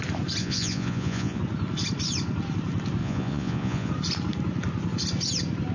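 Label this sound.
bird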